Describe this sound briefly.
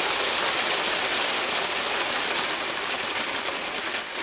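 Electric drill spinning the crankshaft of a 3D-printed Toyota 22RE engine model, about 520 RPM, turning the plastic crank, connecting rods and pistons.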